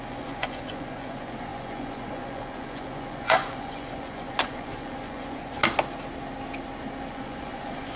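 Laptop bottom cover being pressed down onto the chassis: three sharp clicks about a second apart in the second half, the first the loudest, over a faint steady hum.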